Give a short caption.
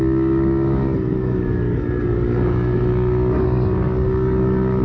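125cc dirt bike's single-cylinder engine running at road cruising speed, its pitch dipping and climbing back several times as the revs change.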